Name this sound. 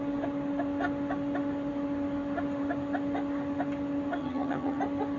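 chicken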